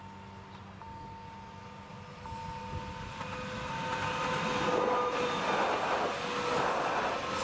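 Stadler-built Appenzeller Bahnen ABe 4/12 narrow-gauge electric railcar approaching and passing close by. Its wheels rumble on the rails, growing louder from about two and a half seconds in, with a steady whine underneath.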